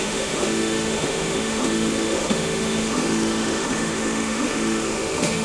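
Anet A8 3D printer printing the first layer of a bed-levelling test: its stepper motors hum in a stack of steady tones that change pitch with each move of the print head, over the steady hiss of the cooling fans.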